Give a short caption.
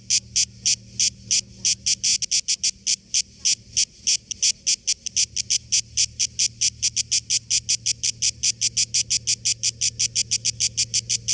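Cicada singing close up.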